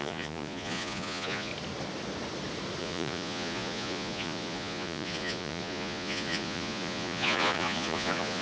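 Hooked wels catfish swirling and splashing at the water's surface, with the loudest splash about seven and a half seconds in as it rolls and thrashes. Steady wind and water noise runs underneath.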